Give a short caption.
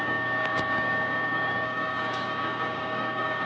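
Microkinetics 1236 CNC lathe running through a light finish pass on an aluminium ring.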